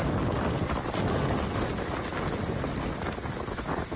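Wind rushing over a phone's microphone held up through a car's open sunroof at expressway speed: a loud, steady rush.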